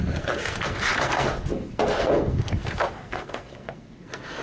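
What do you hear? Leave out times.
Close handling sounds of a plastic action figure and its packaging: scattered small clicks and taps.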